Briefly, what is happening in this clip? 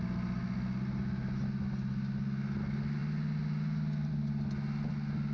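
Farm tractor's diesel engine running steadily under way.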